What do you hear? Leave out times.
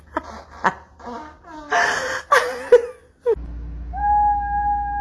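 Small dog howling: two long, steady howls.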